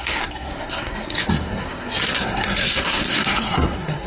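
Foam packing blocks creaking and squeaking as they are pulled off an inverter, with a plastic bag rustling and a few sharp knocks of handling in a cardboard box.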